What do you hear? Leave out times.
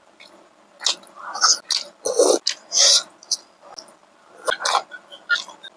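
Close-miked chewing and lip-smacking of a person eating steamed momos (dumplings) by hand, irregular wet mouth clicks and smacks with a few louder ones.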